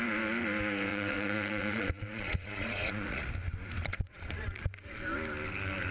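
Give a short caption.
Honda CRF150R motocross bike's four-stroke single-cylinder engine at race pace, heard from a camera on the bike: the engine note rises and falls as the rider works the throttle through the gears, with several short dips where the throttle snaps shut.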